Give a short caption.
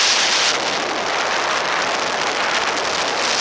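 Motorcycle riding at speed: a steady rush of wind on the microphone mixed with engine and road noise.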